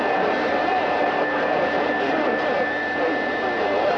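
CB radio receiver static: a steady rush of noise with faint, garbled voices wavering under it and a thin steady whistle.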